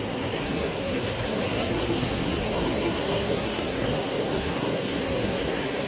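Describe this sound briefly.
Ocean surf breaking on a sandy beach: a steady rushing wash of waves that swells and eases slowly.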